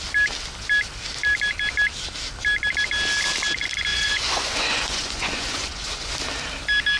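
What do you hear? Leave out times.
Handheld metal-detecting pinpointer probe beeping in rapid runs of a high tone as it is worked through loose soil in the dig hole, closing in on a small buried metal target.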